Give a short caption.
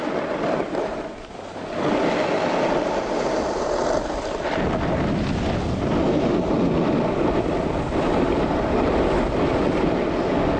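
Wind rushing over the microphone and the hiss of sliding fast over groomed snow on a downhill run.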